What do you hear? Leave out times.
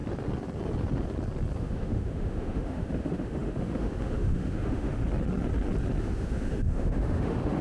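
Heavy rain pouring down, falling on an umbrella held overhead, with wind buffeting the microphone.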